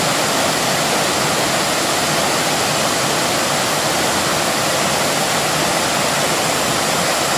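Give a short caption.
Water rushing steadily over a low, wide cascade of rock ledges.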